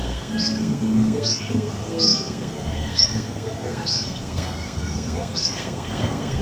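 Short, high chirp calls from a small unseen animal, repeated about once a second at an even pace, over a faint low background rumble.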